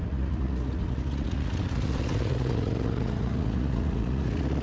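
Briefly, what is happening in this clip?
Honda Africa Twin CRF1100's parallel-twin engine running under load off-road, its engine speed rising and falling as the throttle is worked.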